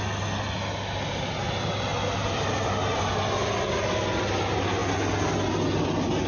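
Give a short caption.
A motor vehicle passing close by on the street.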